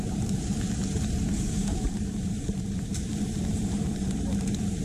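A motor runs with a steady low hum under a light hiss, with a few faint metallic ticks from tongs working meat on a charcoal grill grate.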